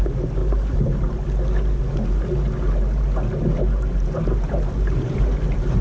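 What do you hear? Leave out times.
Water splashing and rushing along a Laser sailing dinghy's hull, mixed with wind rumbling on the microphone.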